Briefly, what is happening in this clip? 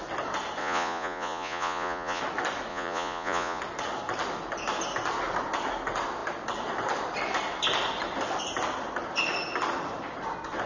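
Table tennis ball in a continuous practice rally: a steady run of sharp clicks as the celluloid ball strikes the rubber-faced rackets and bounces on the table top.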